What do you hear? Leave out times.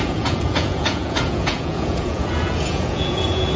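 Chicken lollipops deep-frying in a large kadhai of oil: a steady, loud sizzle and bubbling over a low rumble.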